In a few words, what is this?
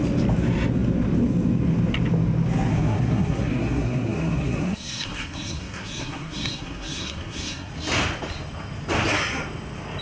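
tram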